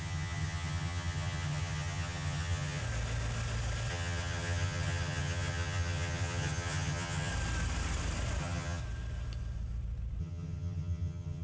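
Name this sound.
car engine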